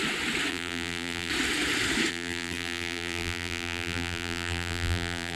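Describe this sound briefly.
A shallow stream running and splashing through a stone bridge arch.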